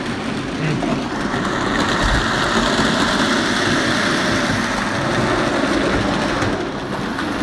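HO scale model locomotives running on the layout's track: a steady whir of motors and wheels, which grows louder after a second or so and fades back a little near the end.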